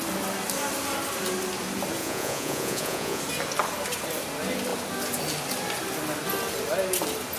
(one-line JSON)
{"title": "Porto, Rua de Cedofeita - guitar sketches", "date": "2013-10-01 13:16:00", "description": "young man sitting at one many cafes on the promenade, having his coffee and practicing guitar tunes.", "latitude": "41.15", "longitude": "-8.62", "altitude": "93", "timezone": "Europe/Lisbon"}